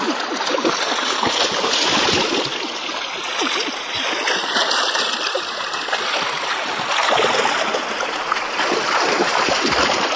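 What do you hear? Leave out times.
Shallow rocky stream running, with irregular splashing and sloshing as hands and legs move through the water, groping among the stones.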